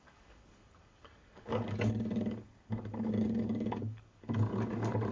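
A workshop machine's motor running in three short bursts of about a second each, with a steady low hum.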